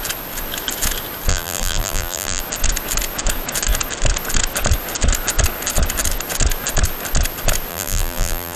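Brisk footsteps crunching through snow, about two to three steps a second, with the rustle of brush and clothing. Soft rustling at first, the steady steps starting about a second in.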